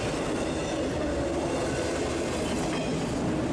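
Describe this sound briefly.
CSX freight train of empty autorack cars rolling past at close range: a steady loud rumble and clatter of steel wheels on rail, with a wavering undertone and scattered high-pitched wheel squeal.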